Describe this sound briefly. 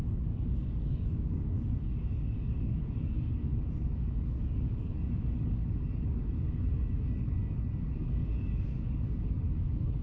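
Inside a Tokaido Shinkansen Nozomi train running at speed: a steady, loud rumble with a faint high whine.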